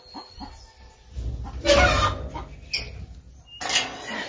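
Chickens clucking in a coop, broken by loud rustling noise bursts about one and a half, two and a half and three and a half seconds in, with a low rumble under the first of them.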